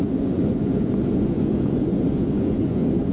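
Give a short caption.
Cabin noise inside a Southwest Boeing 737 rolling on the ground after landing: a steady low rumble of engines and wheels on pavement.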